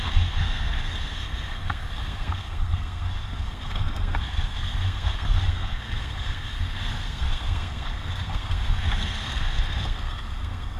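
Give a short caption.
BMW R1200GS Adventure's boxer-twin engine running as the bike rides along, under heavy wind buffeting on the camera microphone.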